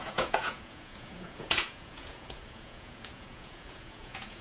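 A few soft clicks and taps of a trading card and clear plastic card holders being handled, the sharpest click a little under two seconds in.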